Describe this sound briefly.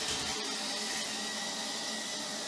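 Neato Robotics robot vacuum running.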